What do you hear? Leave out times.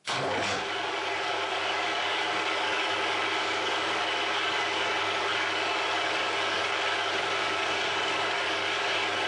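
Harrison M300 lathe running under power with its geared headstock turning the four-jaw chuck while a centre drill is fed into the block: a steady whine of many even tones.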